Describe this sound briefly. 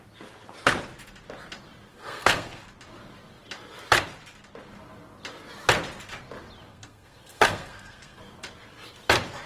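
A front door being kicked hard and slamming against its strike plate lock chain, which holds.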